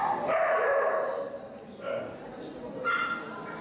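A dog yipping and whining: a long loud cry in the first second and a half, then a shorter, higher one about three seconds in.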